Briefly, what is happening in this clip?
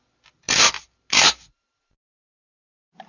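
Shotgun being handled and reloaded: a run of sharp metallic clicks and clacks from the shells and the action, in irregular groups and close pairs, with no shot fired.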